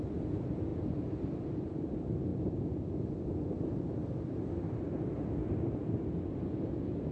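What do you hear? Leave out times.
Steady rumble of surf breaking on a sandy beach, mixed with wind on the microphone.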